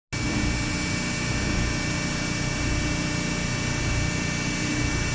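Hydraulic bagging baler's power unit, an electric motor driving a hydraulic pump, running steadily: a constant hum over a low rumble, with a thin high whine held at one pitch.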